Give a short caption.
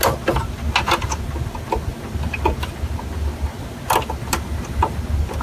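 Irregular light clicks and ticks from plastic cable connectors and metal parts being handled and pushed home on the fax interface card inside a Konica Minolta bizhub C360 copier.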